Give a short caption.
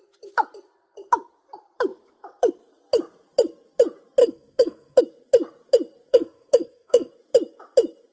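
Watercock calling: a long series of short notes, each falling in pitch.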